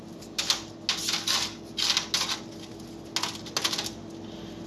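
Round wafer cookies being set down one by one in a thin disposable aluminium foil pan: irregular light clicks and crinkles of the foil, with a cluster about a second and two seconds in and a last few near the four-second mark.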